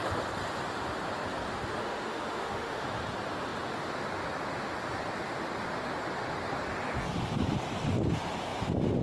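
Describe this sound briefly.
Fast-flowing river rushing steadily over rocks.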